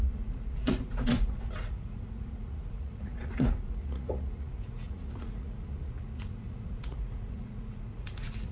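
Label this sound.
clicks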